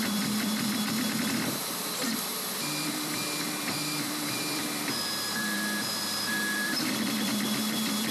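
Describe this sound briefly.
MendelMax 2 3D printer's stepper motors moving the print head over a small ABS cube: a whine of steady tones that jump from one pitch to another as the head changes moves.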